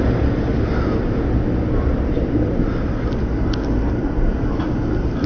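A 521-series electric train running as it pulls out of a station, heard from inside the front car: a steady low rumble with a few faint clicks past the middle and near the end.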